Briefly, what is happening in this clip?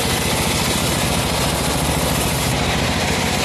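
Homemade bandsaw mill running steadily as its band blade cuts lengthwise through an old teak log.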